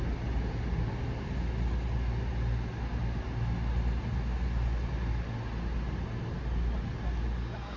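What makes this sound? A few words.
electric train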